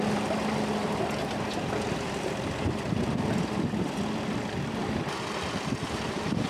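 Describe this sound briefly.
Vintage Fordson tractor engines running steadily while pulling ploughs.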